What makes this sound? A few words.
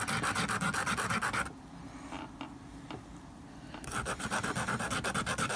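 nail file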